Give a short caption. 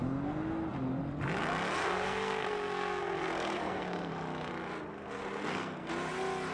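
Cadillac ATS-V and Dodge Challenger drag cars at the line: engines idling.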